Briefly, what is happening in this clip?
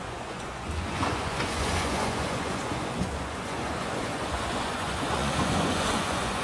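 Rushing creek water and a Jeep's engine running as it drives through a shallow stream crossing, with wind on the microphone.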